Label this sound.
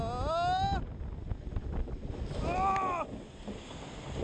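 log flume ride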